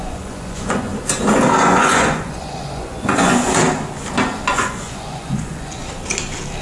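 Copper plates bound on metal rings being turned over by hand: a few scraping, rubbing bursts as the plates slide on the rings, the loudest about one and a half seconds in, then light clicks near the end.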